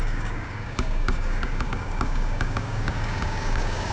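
Stylus scratching and tapping on a tablet screen during handwriting: a scatter of faint, sharp clicks at irregular intervals over a low, steady background hum.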